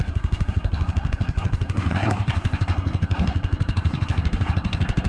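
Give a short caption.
An engine idling steadily.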